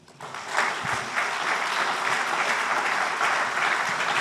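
Audience applauding, starting about half a second in after a moment of quiet and going on steadily.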